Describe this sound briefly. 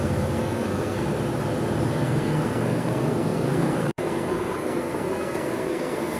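Steady background hum and hiss.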